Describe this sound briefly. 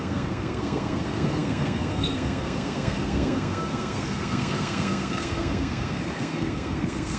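Double-deck electric passenger train running past along a curved platform, its wheels clicking over the rail joints.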